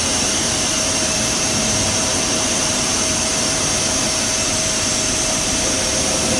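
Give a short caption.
Pressure cooker's weighted pressure valve venting steam in a steady hiss while the pot is held at full pressure. A faint steady tone runs under the hiss.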